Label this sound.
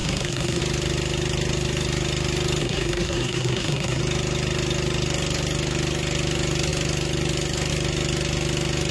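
lift engine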